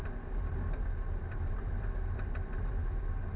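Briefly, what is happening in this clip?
An engine running steadily.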